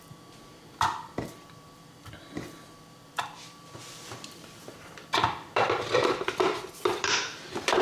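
A few light knocks as pieces of raw halibut go into a hand blender's plastic mini-chopper bowl, then a busy run of plastic clicks and clatter from about five seconds in as the lid and motor unit are fitted on. The blender is not yet running.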